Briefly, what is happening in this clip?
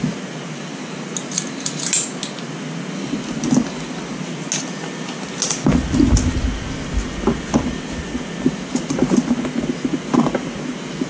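Irregular small clicks and light knocks of hard plastic and metal parts being handled and fitted while an RC rock crawler wheel is assembled by hand.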